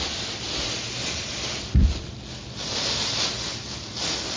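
Thin plastic bags rustling and crinkling in waves as they are shaken and scrunched by hand, with one sharp, dull thump about halfway through.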